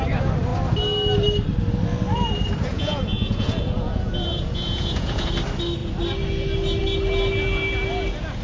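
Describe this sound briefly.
Street traffic with vehicle horns honking.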